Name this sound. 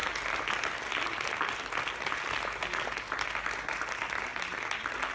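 audience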